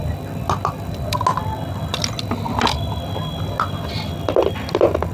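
Close-up crunching of dry baked clay being bitten and chewed: a string of sharp, irregular cracks, about ten in all, the loudest near the end.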